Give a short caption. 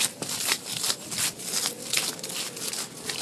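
Dry fallen leaves crunching and crackling in irregular bursts, as something moves quickly through them.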